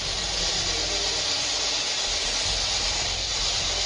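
Steady hiss with a low rumble underneath, unchanging throughout.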